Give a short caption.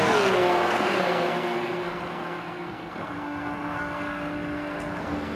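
Audi R8's 4.2 FSI V8 passing at speed.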